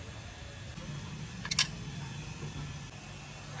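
Steady low background rumble with two sharp metallic clicks close together a little before the middle, a steel spanner knocking against metal.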